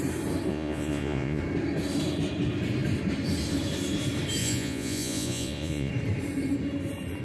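Loaded covered hopper grain cars rolling past: a steady rumble of steel wheels on the rails, with some high wheel squeal.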